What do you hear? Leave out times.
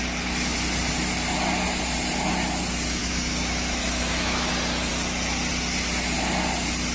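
Ferrex petrol pressure washer running steadily, its engine hum under the constant hiss of the high-pressure water jet striking concrete steps and paving.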